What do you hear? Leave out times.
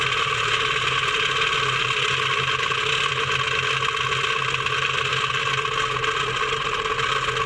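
Quarter midget race car engines idling steadily, heard close up from a camera mounted on the car just ahead of its engine's air filter.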